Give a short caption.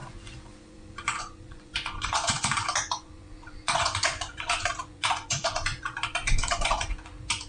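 Typing on a computer keyboard: runs of quick keystrokes with short pauses between them, over a faint steady hum.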